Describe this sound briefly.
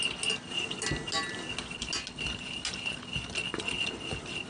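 A coil whisk stirring butter cubes into liquid in a stainless-steel saucepan, with irregular clinks and scrapes against the pan. A steady high whine from the induction hob runs underneath.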